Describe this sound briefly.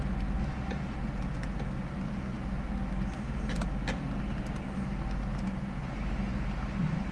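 Steady low hum and rumbling background noise, with a few faint, scattered clicks.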